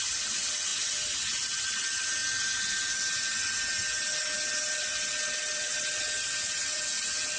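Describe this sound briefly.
Trapom Pro handheld brushless-motor vacuum pump sucking the air out of a vacuum storage bag through its valve.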